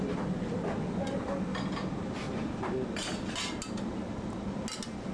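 Metal pans and utensils knocking and clinking on a professional kitchen range several times, over the steady hum of the kitchen's extraction hood.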